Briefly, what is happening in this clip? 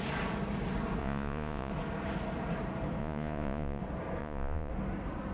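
Airbus A350-941's Rolls-Royce Trent XWB turbofans at takeoff thrust.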